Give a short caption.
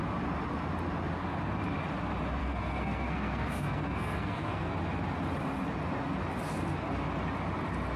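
Steady, even rumble of outdoor traffic and construction-site machinery.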